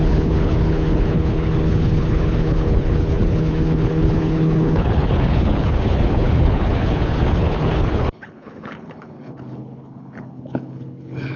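Boat motor running with a heavy rush of wind and water while the boat is underway. The engine's hum fades out about four and a half seconds in while the rush goes on, then the whole sound cuts off abruptly near the end, leaving a faint low hum and a few small clicks.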